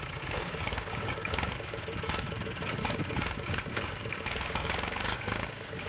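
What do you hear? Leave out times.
Tractor engine running with its hitched paddy thresher, amid scattered knocks and clatter.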